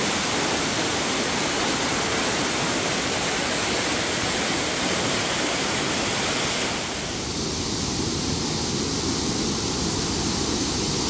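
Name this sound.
stream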